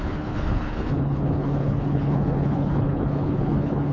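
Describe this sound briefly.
Two 125cc single-cylinder Bajaj motorcycle engines running flat out near top speed over heavy wind rush. The sound is first the Pulsar 125.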